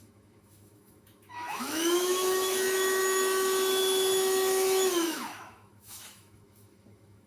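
Cordless stick vacuum cleaner switched on about one and a half seconds in: the motor spins up to a steady whine with a rush of air, runs for about three seconds, then is switched off and winds down.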